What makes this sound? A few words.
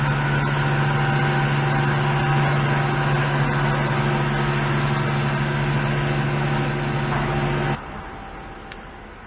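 hum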